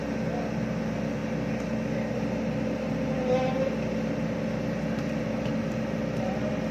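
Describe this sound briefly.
Sumitomo tracked asphalt paver's diesel engine running with a steady, even hum as the paver crawls down a lowboy trailer's ramp.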